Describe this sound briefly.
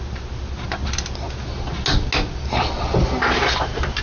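Hand tools being handled during head-bolt torquing on a Ford 3.0 L V6.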